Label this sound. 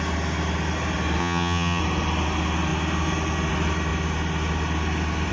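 combine harvester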